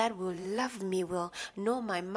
The Book Cafe, Harare, Zimbabwe - More Blessings, “Kiss me good-bye…”
More Blessings, “Kiss me good-bye…”
more poems and an intro archived at :